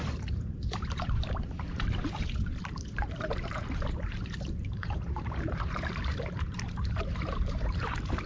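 Kayak paddles dipping and pulling through calm water, with irregular drips and small splashes from the blades, over a low steady rumble.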